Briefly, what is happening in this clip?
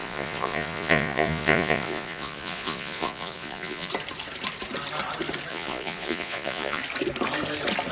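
Water pouring from a large plastic water can into a big aluminium cooking pot, splashing into the water already in it.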